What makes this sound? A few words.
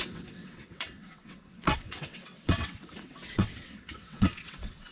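hoe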